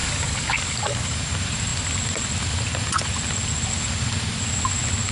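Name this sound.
fishing line handling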